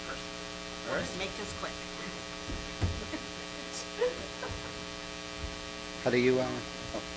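Steady electrical mains hum in the sound system, with a few faint knocks and a brief voice about two-thirds of the way through.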